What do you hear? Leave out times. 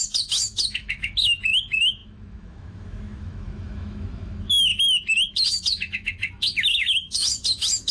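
Orange-headed thrush singing: loud whistled phrases that slide up and down in pitch.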